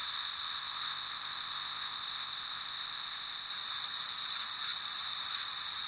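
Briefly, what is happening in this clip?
Continuous white noise: a loud, even, unchanging hiss, strongest in the high register.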